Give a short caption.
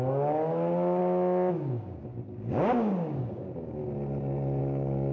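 2008 Kawasaki ZX-14R's inline-four engine running at idle.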